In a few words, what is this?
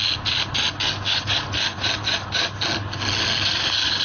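wood lathe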